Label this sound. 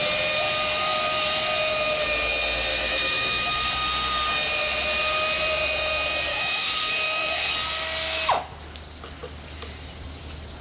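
air polisher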